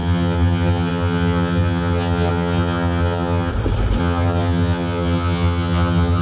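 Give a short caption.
A motor vehicle's engine running with a steady low rumble.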